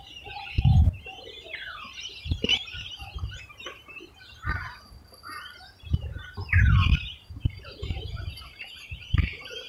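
Many small birds chirping and twittering together, with a few quick falling call notes. Several low thumps on the microphone stand out above them, loudest about a second in and again about seven seconds in.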